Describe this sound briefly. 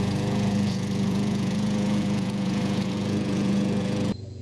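Walk-behind gasoline lawn mower engine running steadily at an even pitch while the mower is pushed across grass.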